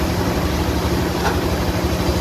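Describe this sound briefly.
A vehicle engine idling, a steady low hum that holds even throughout.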